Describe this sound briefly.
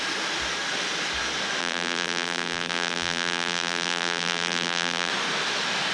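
Hornby 00-gauge model train, two Class 5 locomotives pulling a rake of coaches, running on the track: a steady rushing rumble of wheels and motors that slowly grows a little louder.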